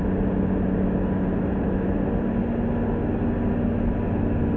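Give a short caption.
Diesel engine of a Komatsu PC200-6 hydraulic excavator running steadily while the machine digs and swings, its pitch shifting slightly with the load.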